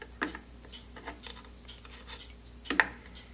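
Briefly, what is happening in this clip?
Scattered sharp clicks and taps of small metal pen-kit parts being handled and fitted together on a wooden bench, a few louder single ticks standing out, over a steady low hum.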